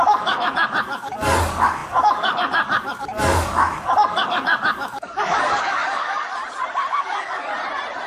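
People laughing hard and continuously, broken three times by a sudden loud thump about two seconds apart in the first half.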